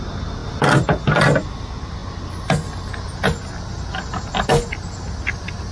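Sharp plastic clicks and knocks as a black plastic roof-channel molding strip is handled and pressed along the car roof's channel. The loudest two come close together about half a second in, followed by a few single clicks.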